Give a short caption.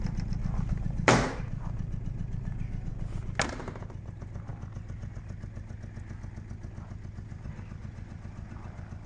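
Aixam Mega microcar's small diesel engine idling with a steady, rhythmic chug.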